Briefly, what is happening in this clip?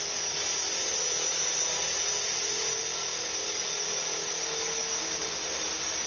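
Electric radio-controlled helicopter flying, its motor, gears and spinning rotors giving a steady high whine.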